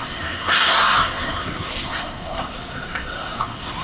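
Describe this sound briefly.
Chickens clucking.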